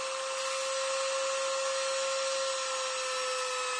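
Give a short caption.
TacLife rotary tool running with no bit in the collet, a high motor whine.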